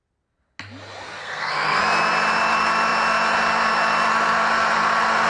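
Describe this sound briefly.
Numatic Henry Xtra HVX200 vacuum cleaner switched on with a click.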